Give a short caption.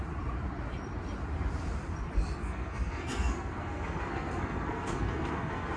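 Interior of an R46 subway car running out of an elevated station: steady rumble of wheels and running gear on the track, with a few sharp clicks over the rail.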